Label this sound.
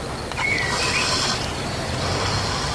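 bird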